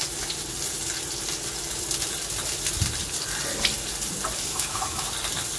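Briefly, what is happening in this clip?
Chicken breasts sizzling steadily in a frying pan.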